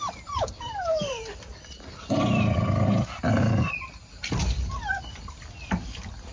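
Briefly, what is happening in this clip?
Dogs eating from a plastic bowl: two runs of quick, regular lapping clicks.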